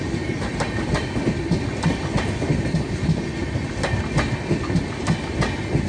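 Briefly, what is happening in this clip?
Passenger coaches of an express train rolling past, their wheels clattering over the rail joints in a continuous run of sharp clicks over a steady rumble.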